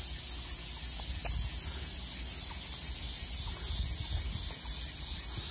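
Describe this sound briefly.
Steady high-pitched insect chorus, with irregular low rumbles underneath.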